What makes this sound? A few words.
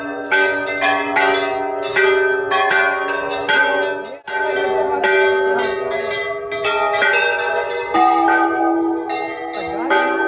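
temple bell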